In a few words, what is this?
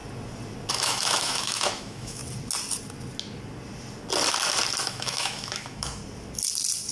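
potato chips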